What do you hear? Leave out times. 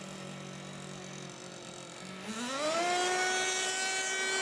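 Small two-stroke model aircraft engine with a tuned exhaust pipe, on an RC delta wing, idling.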